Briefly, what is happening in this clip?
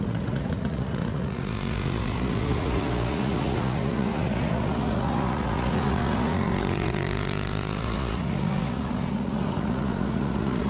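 Several go-kart engines racing on a dirt flat track, their pitch rising and falling as the karts accelerate and back off through the turns.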